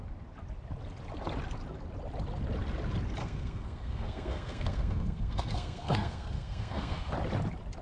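Wind buffeting the microphone over water lapping against a small wooden boat's hull at sea, with a run of sharper splashes and knocks in the second half as a fish is brought to the side.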